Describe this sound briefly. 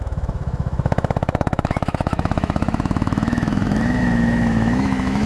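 Motorcycle engine running, a fast, even beat of firing pulses throughout.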